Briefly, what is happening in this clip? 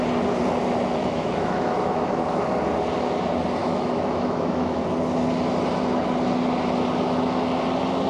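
Rescue hovercraft's engines and propeller running at speed: a steady drone with a constant pitch and a rushing hiss.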